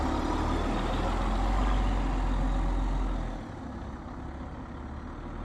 Sound effects > Vehicles
final bus 23
hervanta, finland, bus